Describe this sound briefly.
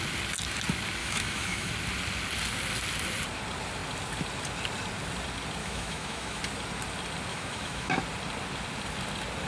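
Cow heart and potato slices sizzling on a flat hot stone over a wood fire, a steady hiss. A few sharp knocks break through it.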